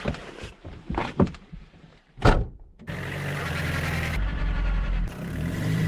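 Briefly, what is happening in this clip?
Hymer motorhome's engine running and pulling away on a snowy road, rising and falling in pitch in several short takes.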